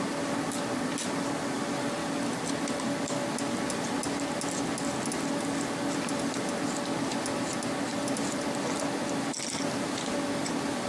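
Small clicks and light metal taps of a small screwdriver and fingers working apart the chrome body and grille head of a Samson Meteor USB microphone, over a steady faint hum. A louder clatter comes about nine seconds in and another sharp click near the end.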